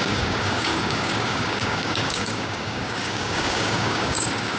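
Paper pages of a children's picture book being handled: a few brief rustles and light clicks, the strongest about four and a half seconds in, over a steady low hiss.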